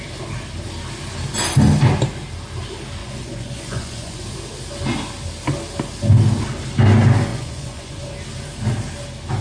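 Fork clinking and scraping on a plate during eating: a handful of short clinks and knocks, the loudest about two seconds in and about seven seconds in, over a steady faint hiss.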